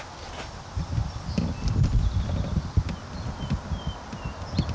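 A run of irregular low thumps and rumble on the microphone, starting about a second in and easing off near the end, like handling knocks or bumps against the plastic hull as the camera is moved.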